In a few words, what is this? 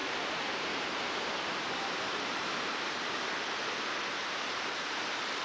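water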